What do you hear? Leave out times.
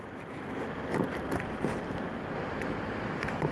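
Scattered sharp knocks and clicks.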